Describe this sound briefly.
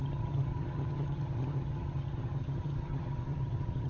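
Western Star tipper truck's diesel engine and drivetrain running under way, heard from inside the cab as a loud, steady low drone.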